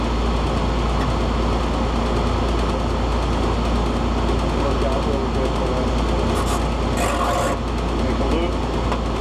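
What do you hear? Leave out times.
Air-conditioning condenser fan running with a steady drone and a constant low hum, while the unit's compressor is not running.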